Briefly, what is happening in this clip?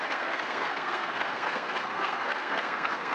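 A large crowd applauding, dense and steady, kept up without a break.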